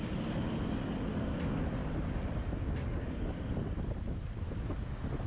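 Wind buffeting the microphone over a four-wheel drive's engine running steadily, with a few faint clicks.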